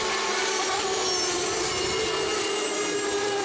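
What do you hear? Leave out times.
Several FSR-O 7.5 radio-controlled outrigger racing boats with 7.5 cc two-stroke engines running flat out: a high-pitched, continuous whine made of overlapping engine notes, each drifting slightly in pitch.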